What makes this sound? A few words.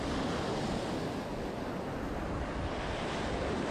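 surf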